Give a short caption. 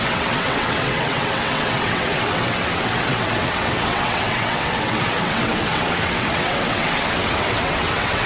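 Loud, steady static-like hiss of noise that does not change in pitch or level.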